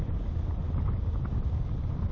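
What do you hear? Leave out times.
Wind buffeting the microphone of a bonnet-mounted camera on a car driving along a tarmac road, over a steady low rumble of the car and its tyres, with occasional faint ticks.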